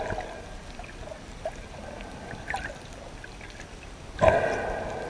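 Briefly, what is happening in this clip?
Muffled underwater sound from a camera below the surface.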